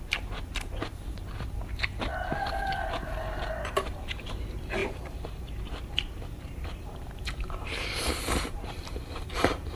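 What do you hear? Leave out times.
Close-miked eating: chewing and slurping spicy fried instant noodles, crunching bites of raw cucumber, with spoon and fork clicking on the table between mouthfuls.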